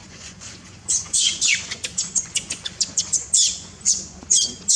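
Baby macaque screaming: a rapid run of shrill, falling squeals starting about half a second in, then slowing to about two a second.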